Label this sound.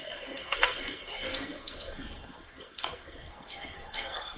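computer mouse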